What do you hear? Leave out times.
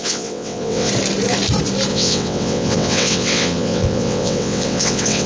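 Dry papery skin of a yellow onion crackling and tearing in irregular bursts as gloved fingers peel it off.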